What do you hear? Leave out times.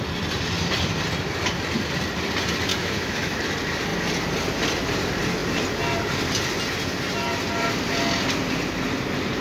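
WDM-3A diesel-electric locomotive, with its ALCO 16-cylinder engine, running loudly as it passes close by, with sharp clicks from its wheels on the track.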